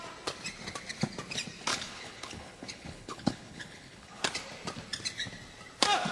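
Badminton rackets striking a shuttlecock in a fast doubles rally: a quick, irregular run of sharp hits. A louder burst of crowd noise comes near the end.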